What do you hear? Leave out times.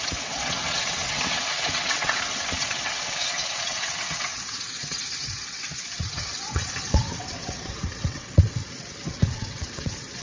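Flour-dredged chicken pieces frying in hot oil in a pot, a steady sizzle throughout. Occasional short knocks of utensils and handling break through it.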